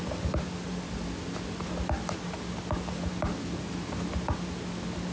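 Stylus tip clicking and tapping on a tablet's glass screen while handwriting, about ten light, irregular clicks over a faint steady low hum.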